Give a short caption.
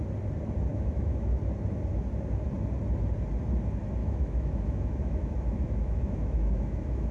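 Steady low rumble of a moving Akita Shinkansen Komachi train, heard inside the passenger cabin.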